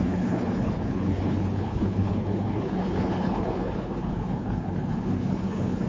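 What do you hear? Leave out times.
A Cross Country Class 220 Voyager diesel multiple unit passing through a station, its underfloor diesel engines running over a dense rumble and clatter of wheels on rail.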